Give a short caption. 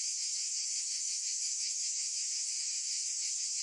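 Cicadas buzzing in a steady, high-pitched chorus.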